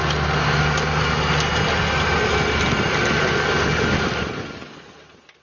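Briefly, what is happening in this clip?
Fendt 820 Vario tractor's six-cylinder diesel engine running steadily under load while spreading slurry with a tanker and trailing-hose boom.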